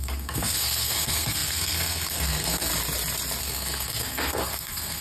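Slices of raisin-bread French toast sizzling in a frying pan, a steady crackle with a few sharp clicks scattered through it.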